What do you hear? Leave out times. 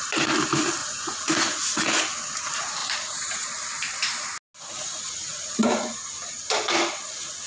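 Pumpkin and fish soup boiling hard in an aluminium pot on a gas stove: a steady hiss with frequent irregular pops and knocks.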